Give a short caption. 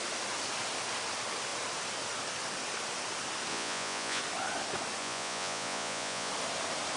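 Mountain valley stream rushing over rocks and small cascades: a steady, even hiss of flowing water.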